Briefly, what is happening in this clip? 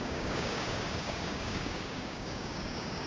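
Whitewater rapids rushing around a kayak, heard close up through a point-of-view camera's microphone and mixed with wind noise on the mic, with a few louder surges.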